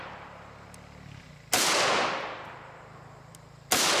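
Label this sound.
rifle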